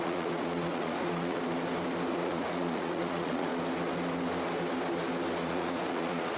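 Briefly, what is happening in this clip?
Airbus A400M military transport's four turboprop engines running as it taxis close by: a loud, steady propeller drone with several steady hum tones under a broad hiss.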